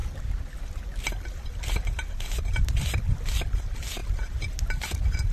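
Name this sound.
knife chopping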